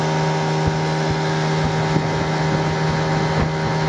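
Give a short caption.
Mariner 25 hp outboard motor pushing an inflatable boat along at a steady cruise, its engine note even.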